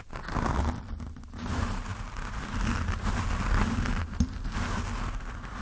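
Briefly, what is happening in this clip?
Fingertips scratching and rubbing roughly on a foam microphone windscreen right at the mic, a continuous, uneven scratching with a heavy low rumble.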